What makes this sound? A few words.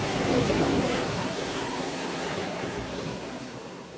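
ocean surf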